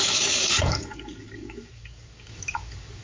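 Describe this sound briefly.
Bathroom sink faucet turned on, water running into the basin and splashing over a hand.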